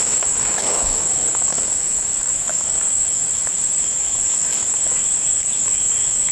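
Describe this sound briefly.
Insects singing in one steady, high-pitched drone, with a fainter insect chirping in quick pulses underneath.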